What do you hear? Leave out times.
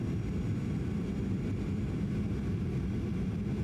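Steady cabin noise inside a Boeing 737-800 on final approach: a steady low rumble of airflow and its CFM56-7B jet engines.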